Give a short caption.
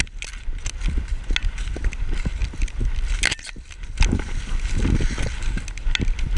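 Camera on a running dog's back: irregular knocks and thumps from its footfalls in snow and the jostled mount, with dry corn stalks and leaves brushing and crackling against it, over a steady low rumble.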